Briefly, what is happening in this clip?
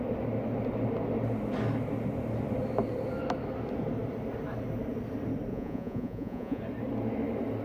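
JR West electric commuter train running through an underground tunnel, heard from inside the front car: a steady rumble of wheels on rail with a constant motor hum.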